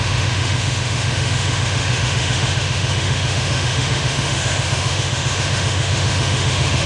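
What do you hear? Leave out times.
Diesel-electric freight locomotive hauling a train slowly toward the listener: a deep steady engine rumble that grows gradually louder as it nears, with a steady higher whine over it.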